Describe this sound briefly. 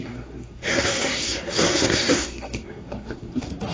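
Close-miked eating sounds: chewing and crunching, a steady run of short crackling clicks and wet smacks.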